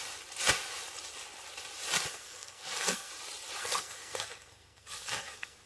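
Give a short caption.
Irregular crackling and rustling.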